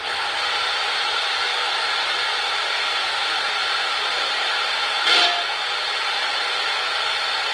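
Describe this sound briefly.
A handheld spirit box sweeping through radio stations: a steady static hiss broken a few times by short snippets of broadcast voice or sound.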